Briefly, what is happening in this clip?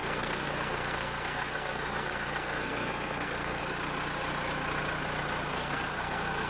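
Engine of a 1992 Hyster H155XL 10,000 lb forklift idling steadily.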